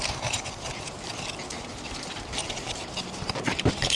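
Oil filter cutter being turned by hand around a steel oil filter canister to cut it open: faint, irregular clicks and scrapes, with one sharper knock near the end.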